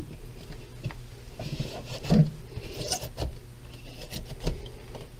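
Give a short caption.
Hands pressing and smoothing a flexible sheet of peel-and-stick vinyl mosaic backsplash tile onto a wall: scattered soft taps, rubs and crinkles of the sheet.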